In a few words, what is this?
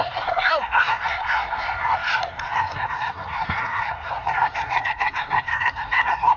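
dog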